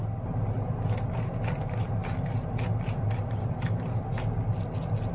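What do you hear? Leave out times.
Wooden pepper mill grinding black pepper.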